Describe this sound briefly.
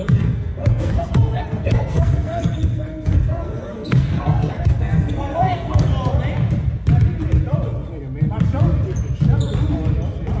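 Basketballs bouncing on a hardwood gym floor, irregular and overlapping as several players dribble at once, with voices talking in the background.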